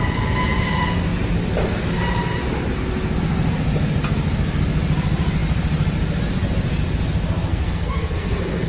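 Diesel truck engine idling, a steady low rumble with an even pulse.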